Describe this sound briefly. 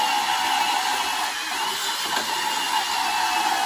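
Cordless portable band saw cutting through 2-inch steel pipe, running steadily.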